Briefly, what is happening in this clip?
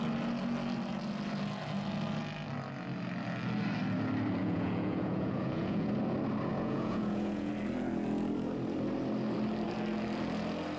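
Several race pickup trucks running at racing speed, their engines overlapping, the sound swelling and fading as the pack goes round the oval.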